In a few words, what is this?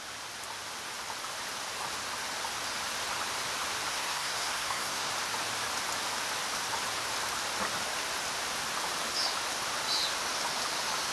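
rain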